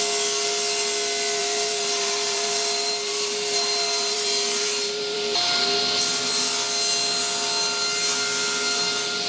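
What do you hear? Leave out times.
Cabinet table saw running and crosscutting Baltic birch plywood on a crosscut sled.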